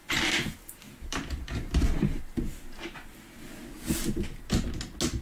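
Loose plastic Lego bricks being handled on a tabletop: irregular clicks, taps and small clatters as pieces are picked out and fitted onto the model.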